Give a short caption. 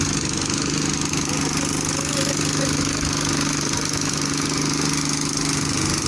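Diesel engine of a mobile crane running steadily at one speed with a constant hum while it holds a suspended concrete chamber ring.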